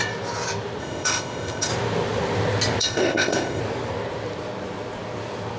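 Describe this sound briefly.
Metal clinks and light scrapes of a spatula against a wok as sauce is poured out.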